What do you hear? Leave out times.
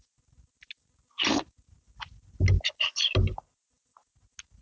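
Chicken and mushroom soup slurped off a spoon.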